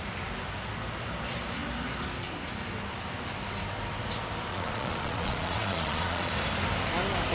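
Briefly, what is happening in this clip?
Road traffic: vehicles and trucks running past, growing slowly louder.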